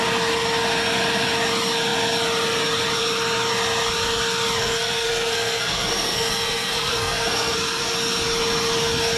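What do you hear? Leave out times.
WORX WG520 12-amp corded electric turbine leaf blower starting up.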